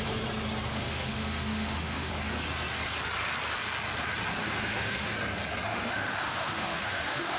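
Battery-powered Plarail toy train running on plastic track: a steady motor whir with the wheels rattling, getting brighter and denser from about two and a half seconds in as the engine passes close.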